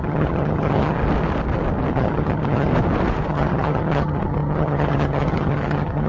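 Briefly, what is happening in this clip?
Wind buffeting a bike-mounted camera's microphone while riding at speed, a steady rumbling noise.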